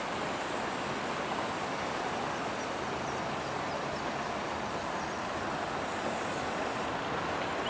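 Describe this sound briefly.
Road traffic noise from cars on a city street.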